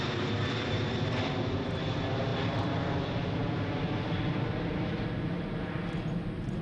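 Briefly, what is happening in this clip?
Boeing 747-400ER's four General Electric CF6 turbofans at climb power as the jet passes low overhead: a loud, steady roar with a fan whine that drops in pitch as it goes over and away.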